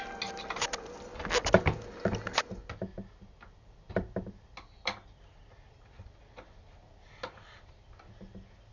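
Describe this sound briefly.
Irregular clicks and knocks of wooden pieces and tools being handled.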